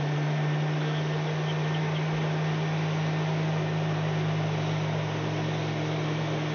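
Twin-engine jet airliner taxiing with its engines at idle: a steady low hum under a broad, even hiss.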